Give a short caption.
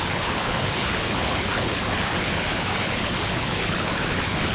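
CNC oxy-fuel flame-cutting torches burning through thick steel plate: a loud, steady hiss of the cutting jet. A faint low hum runs underneath.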